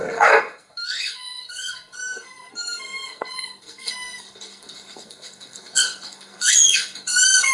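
A dog barks once, sharply, then gives a run of short high-pitched squeaks, one about every half second. Near the end it makes louder, longer whines that slide down in pitch.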